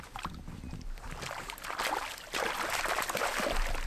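A hooked tiger trout thrashing and splashing at the water's surface, growing louder and more violent about two and a half seconds in as a landing net is scooped through the water around it.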